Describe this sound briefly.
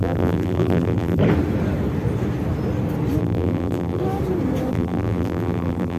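Indistinct chatter of several people talking in a crowd outdoors.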